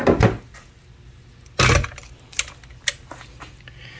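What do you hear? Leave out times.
A heavy 12-volt AGM battery is lifted out of a plastic cooler with a run of knocking and scraping.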